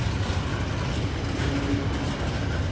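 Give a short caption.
Freightliner freight train's wagons rolling past at close range: a loud, steady rail rumble with scattered sharp clicks from the wheels on the track.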